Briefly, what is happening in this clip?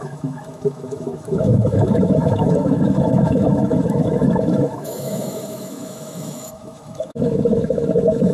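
A scuba diver's regulator heard underwater: bubbly rushes of exhaled air.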